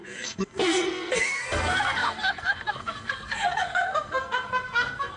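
A person laughing in short repeated bursts.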